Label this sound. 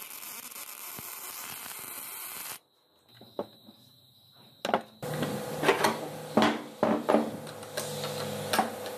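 welder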